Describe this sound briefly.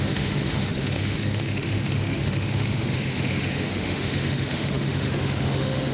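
Hawker Hurricane fighters' Merlin V12 piston engines running at low power as the aircraft taxi, a steady deep drone.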